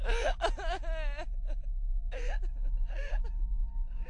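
Wordless human vocalising over a steady low rumble: a burst of voice sounds at the start, a wavering held note about a second in, and shorter vocal bursts around two and three seconds in.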